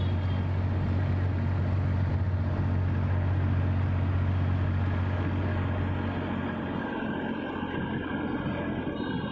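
Eicher 480 tractor's diesel engine running under way, a steady low drone. About six and a half seconds in, the drone slackens and becomes less even.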